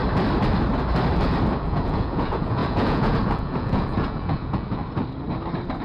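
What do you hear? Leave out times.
Passenger train coaches rolling past close by.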